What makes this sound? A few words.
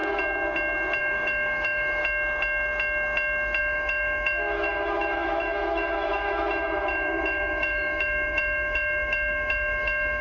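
crossing bell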